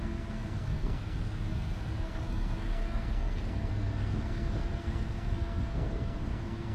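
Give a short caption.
Komatsu PC220 excavator's diesel engine running under load, with a steady hydraulic whine that comes and goes as the boom and bucket move, and a few short knocks from the bucket working broken sidewalk concrete.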